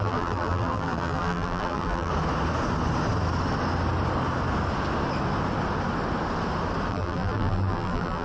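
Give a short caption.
Steady city traffic noise of cars and buses on a wide multi-lane road.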